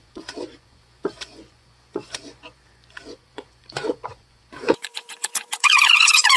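A spatula scraping and knocking around the inside of a stainless steel stand-mixer bowl in short, irregular strokes. About a second from the end, a louder run of squeaking starts.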